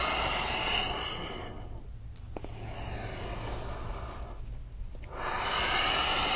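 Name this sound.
breathing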